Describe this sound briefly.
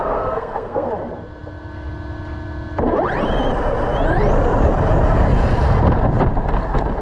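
Brushless electric motors of large RC monster trucks whining up and down in pitch under bursts of throttle, over a steady rush of noise. One burst rises and falls.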